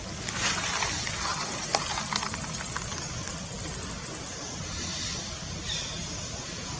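Outdoor background noise: a steady hiss, with a stretch of rustling and a few sharp clicks about a half to two and a half seconds in.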